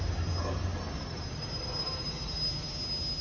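TTC Toronto Rocket subway train pulling into the station and slowing to a stop, with a low rumble of wheels and motors under a thin steady high-pitched tone that stops near the end.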